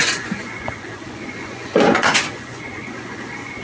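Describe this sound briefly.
Cardboard parts boxes being handled, set down and shuffled on a table: a few sharp knocks and scrapes.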